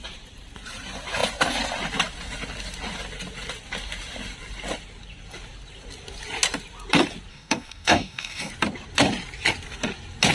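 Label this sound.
chopping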